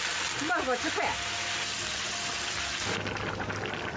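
Boiling water ladled into a large wok of frying chicken pieces, hissing and sizzling loudly as it hits the hot pan. The hiss cuts off abruptly about three seconds in, leaving a quieter simmering with fine ticking bubbles.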